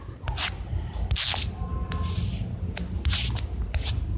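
Fingers tapping and swiping on a smartphone's touchscreen, picked up by the phone's own microphone as several scattered soft clicks and rubs, the loudest about one and a half seconds in.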